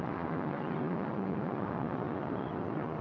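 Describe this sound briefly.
Steady rushing noise of wind and surf at the shoreline, even throughout with no distinct events.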